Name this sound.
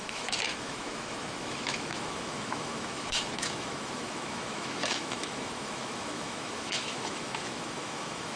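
card pack wrapper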